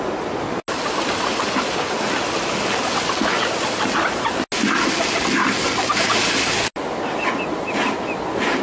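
Rice frying in a large wok, sizzling, with a spatula scraping and knocking against the pan, loudest a little past the middle. Near the end chickens cluck, and the sound is broken by three brief silent gaps.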